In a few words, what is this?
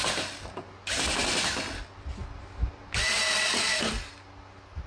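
electric screwdriver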